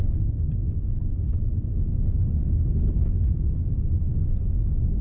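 Cabin noise of a Citroën C4 Cactus with its 1.6 flex engine and six-speed automatic driving at about 55 km/h on a dirt road: a steady low rumble of tyres and engine, with a few faint ticks.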